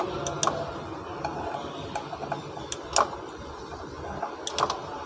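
Light metallic clicks and taps from hands handling the aluminium valve body of an automatic transmission, small metal parts knocking against it at irregular intervals, the loudest about three seconds in.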